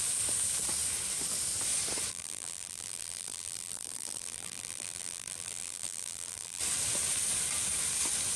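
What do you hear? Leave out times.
Chicken neck meat sizzling on a hot griddle over a gas burner.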